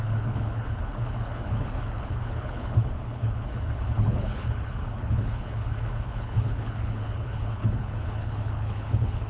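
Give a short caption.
Dodge Scat Pack's 392 Hemi V8 cruising in eighth gear, a steady low engine drone mixed with road noise, heard inside the cabin.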